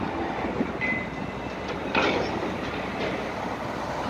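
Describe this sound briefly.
Steady rumble of passing road traffic and demolition machinery.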